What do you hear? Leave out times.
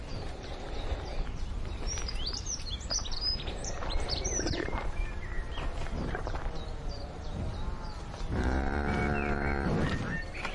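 Cattle grazing, with rustling and chewing noise throughout.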